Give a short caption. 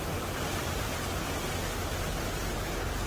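Floodwater rushing and splashing against a vehicle as it drives through a deeply flooded street, pushing up a bow wave, with wind buffeting the microphone. A steady wash of noise with a low rumble underneath.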